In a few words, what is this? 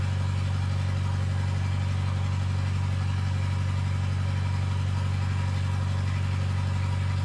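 engine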